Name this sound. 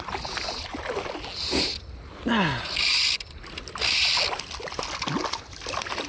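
fish splashing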